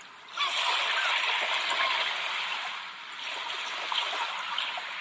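Running water under the meditation, a steady rushing wash that comes in about half a second in, swells and eases.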